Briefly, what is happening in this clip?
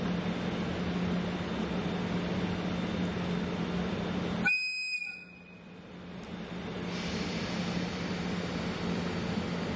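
JR EF64 electric locomotive standing with its blowers running.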